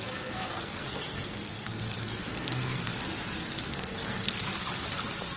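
Sliced onions and garlic sizzling in hot oil in a steel karahi, a steady frying hiss with scattered crackles, the onions just starting to turn light brown.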